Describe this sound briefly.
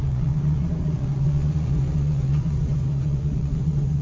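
1970 Dodge Challenger R/T's V8 running steadily, heard from inside the cabin as the car slows for a stop sign.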